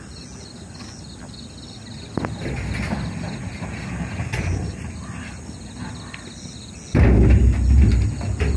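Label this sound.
outdoor ambience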